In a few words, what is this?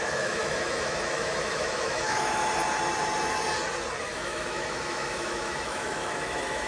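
blower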